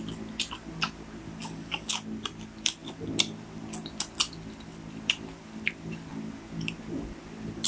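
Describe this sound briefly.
Popcorn being chewed.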